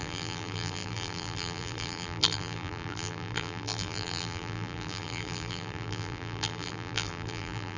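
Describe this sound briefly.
Ground chili-and-tomato sambal paste sizzling loudly as it hits hot oil in a stainless steel saucepan, the sizzle slowly dying down as it cooks. A metal spoon stirs it.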